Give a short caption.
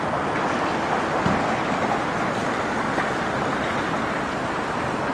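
Steady rushing background noise.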